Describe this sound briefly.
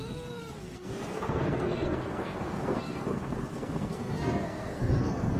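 Heavy rain pouring down with thunder rumbling, a loud, steady downpour.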